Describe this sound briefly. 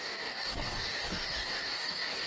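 Crickets chirping in a steady continuous chorus.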